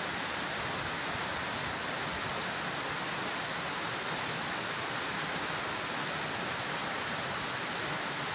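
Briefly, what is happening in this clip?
Steady rain falling on banana plants, trees and wet ground: an even, unbroken hiss with no thunder.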